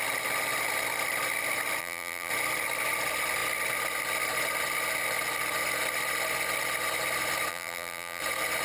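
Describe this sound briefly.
A 66/80cc Chinese two-stroke bicycle engine kit running at a steady pitch while the bike cruises along, a constant buzz that does not rise or fall.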